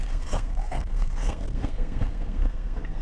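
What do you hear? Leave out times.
Close-miked chewing of soft shaved "cotton" ice: a dense, continuous run of soft crunches and crackles, with a metal spoon scooping and scraping through the ice.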